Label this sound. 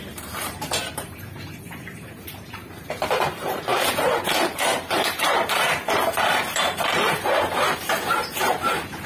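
hand saw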